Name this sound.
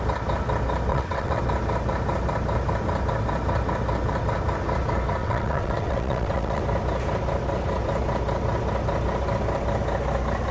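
truck engine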